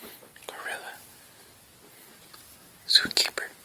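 A young child whispering, with a short, louder breathy burst about three seconds in.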